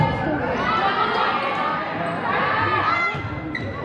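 Volleyball rally in a school gym: sharp hits of the ball on forearms and hands as it is passed, set and attacked, with players and spectators calling out and shouting. The sounds echo in the large hall.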